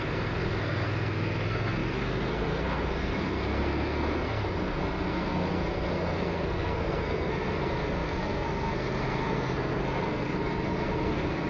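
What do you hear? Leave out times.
Yamaha Ténéré 700's 689 cc parallel-twin engine running under way, over a steady rush of wind and road noise.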